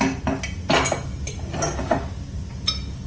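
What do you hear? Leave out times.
Metal spoon clinking and scraping against a glass mixing bowl as thick pancake batter is stirred.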